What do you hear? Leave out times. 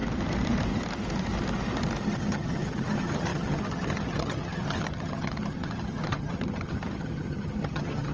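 Cabin sound of an ANA Boeing 737-800 on final approach, its CFM56 engines and the airflow giving a steady drone.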